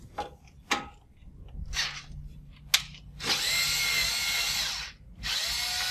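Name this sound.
power screwdriver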